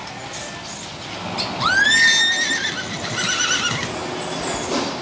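A horse whinnies once, starting about one and a half seconds in. The call rises in pitch, holds, breaks into a quavering trill and falls away, over about three seconds.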